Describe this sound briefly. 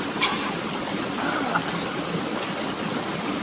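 Steady rushing of a flowing river or stream over rocks.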